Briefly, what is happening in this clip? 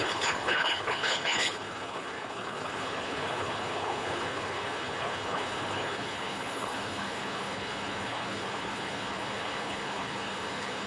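Steady rushing noise of a pot of pasta water at a rolling boil on an induction hob.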